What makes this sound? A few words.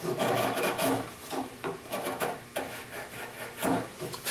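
chisel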